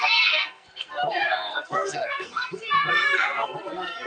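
Children's voices: high-pitched child shouts just after the start and again about three seconds in, over general chatter.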